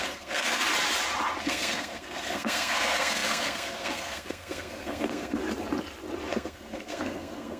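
A porous sponge squeezed and worked by hand in a bowl of thick pine-cleaner suds: wet squelching and crackling foam that swells with each squeeze and eases off between them, with one sharp click about two and a half seconds in.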